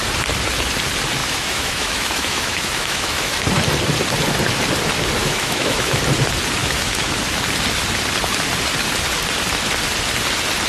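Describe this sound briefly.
Steady soft rain falling on grass and leaves.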